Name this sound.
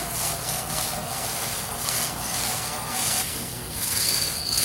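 paint roller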